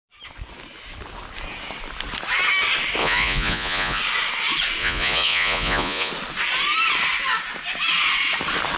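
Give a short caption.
A released Murray cod splashes loudly as it kicks away into the river. After a brief dropout there is a quieter stretch with a few high bird calls.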